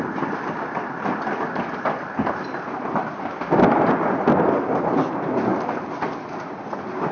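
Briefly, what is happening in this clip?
Heavy hail pelting down on parked cars and pavement.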